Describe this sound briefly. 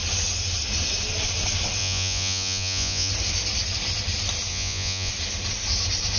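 Handheld steam cleaner nozzle hissing steadily as it sprays jets of steam inside a car's cabin, with a low steady hum underneath.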